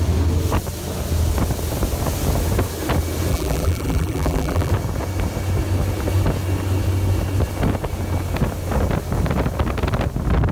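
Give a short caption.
Boat motor throttling up.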